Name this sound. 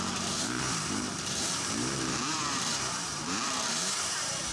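dirt bike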